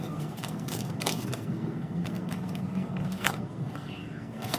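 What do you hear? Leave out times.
Clear plastic film crinkling as it is handled.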